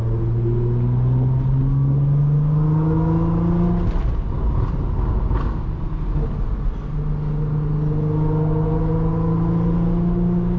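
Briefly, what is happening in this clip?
A car's engine and exhaust pulling through the gears.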